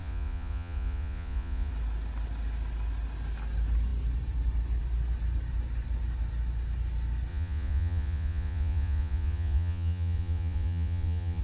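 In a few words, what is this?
car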